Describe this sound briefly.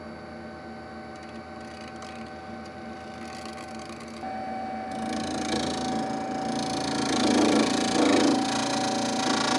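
Wood lathe running with a steady motor hum while a hand-held turning tool cuts a spinning beech cylinder. The cutting noise comes and goes.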